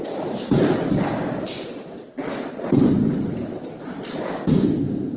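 An armed drill team's rifle and foot movements: about half a dozen sharp, irregular thuds and taps of drill rifles and boots on a wooden gym floor, the loudest about two and a half seconds in, each ringing on in the hall's echo.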